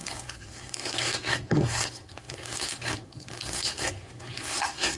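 Glittery slime packed with foam beads and gems being kneaded and squeezed by hand, giving irregular crunching and crackling with sharp little pops.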